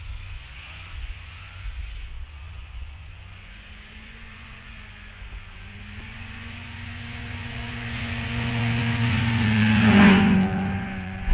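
1970 Ski-Doo Olympic 399 snowmobile's two-stroke engine, faint at first, then rising in pitch and growing louder as the sled comes back toward the camera. It passes close about ten seconds in, and its pitch drops as it goes by. A moment later comes a second or so of low buffeting on the microphone as thrown snow and wind hit it.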